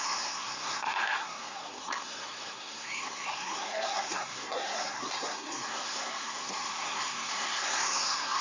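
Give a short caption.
Electric 1/10-scale 4WD RC buggies racing on a dirt track: motor whine rising and falling as the cars accelerate and brake, with a few sharp clicks. Afterwards one car is said to sound like it runs a brushed motor.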